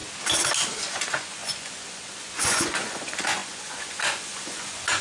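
Honda Vario engine turned over on the kick starter with the ignition off, to test a newly fitted cam chain tensioner: two short rushing clatters, then a few sharp metallic clicks.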